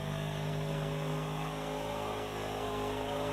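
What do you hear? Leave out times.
Lifted square-body Chevy pickup's engine driving through a mud pit.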